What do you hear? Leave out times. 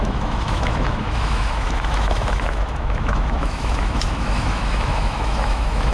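A mountain bike being ridden over rough ground: heavy wind rumble on the microphone, with tyre noise and frequent small rattles and clicks from the bike.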